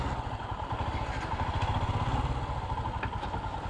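Motorcycle engine running steadily at low speed, with an even low pulse, as the bike is ridden slowly.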